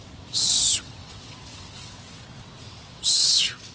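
A cat hissing twice in warning: two short, loud hisses, the second a little longer, about two and a half seconds apart.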